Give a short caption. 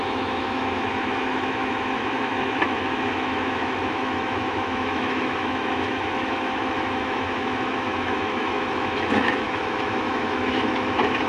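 Diesel engine of a Hyundai 215L crawler excavator running at a steady speed.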